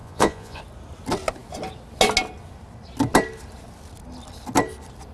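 About six sharp knocks and clinks of kitchen utensils at irregular intervals during food preparation, each with a brief ring.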